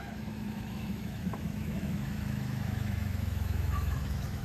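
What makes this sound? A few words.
car engine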